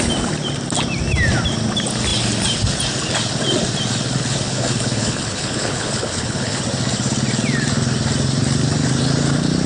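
A bird's short, high chirps repeated about three times a second, stopping about four seconds in, with a few light clicks near the start and a soft low rumble that grows toward the end.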